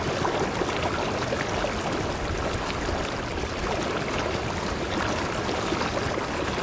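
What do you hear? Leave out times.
Mountain stream tumbling over boulders in a small cascade into a rock pool: a steady rush and splash of water.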